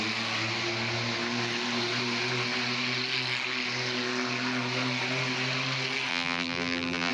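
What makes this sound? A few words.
car engine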